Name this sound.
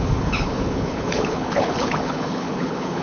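ambience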